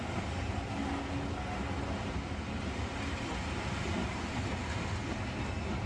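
Maroon railway passenger coaches rolling past on the track, a steady running noise of wheels and bogies on the rails.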